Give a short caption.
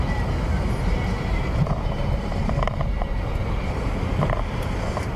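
A moving vehicle's road and wind noise: a steady low rumble.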